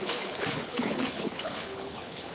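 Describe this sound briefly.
Shallow stream water splashing and sloshing as a person in waders works in it and hauls a plastic bucket out of the water, with short scattered splashes and faint voices underneath.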